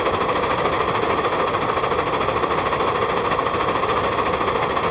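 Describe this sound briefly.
1/8th-scale live steam locomotive running with its train, a steady mix of mechanical running noise and rolling on the track.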